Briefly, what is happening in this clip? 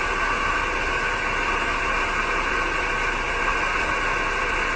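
Steady hiss of band noise from a six-metre SSB receiver's speaker, with no station coming through.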